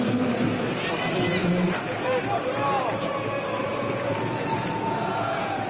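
Football stadium crowd noise: a steady din of many spectators' voices with a few faint individual calls rising out of it.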